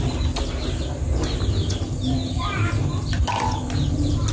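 Small birds chirping faintly around a rural yard, with one rising call about halfway through. About three and a half seconds in, a metal spoon clinks once against a ceramic bowl with a short ring.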